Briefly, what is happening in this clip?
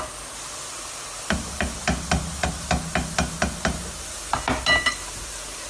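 A spoon tapping a perforated boondi ladle held over hot oil, knocking gram-flour batter through its holes as droplets: a couple of knocks.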